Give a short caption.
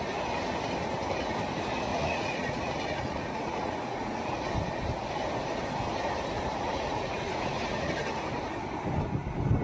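Indian Railways locomotive horn sounding two long blasts on one steady pitch.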